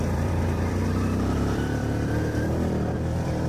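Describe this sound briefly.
Small off-road vehicle's engine running while ridden through snow, heard from the seat.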